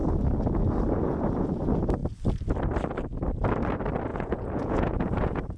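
Wind buffeting the microphone, a loud, gusty rumble that dips briefly about two and a half seconds in.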